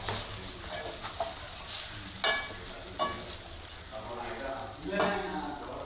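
A metal spoon stirring and scraping aval upma (flattened rice flakes) around a metal kadai, with a few sharp clinks of the spoon against the pan, the loudest about two and a half and five and a half seconds in.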